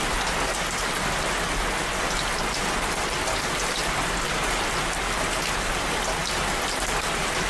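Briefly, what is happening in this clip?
Steady rain falling: an even hiss with many small, sharp drop ticks scattered through it.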